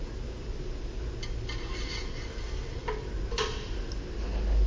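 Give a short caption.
Light clicks and knocks of hands working in a Chevrolet Ecotec engine bay as the oil dipstick is pushed back into its tube, a few scattered ticks.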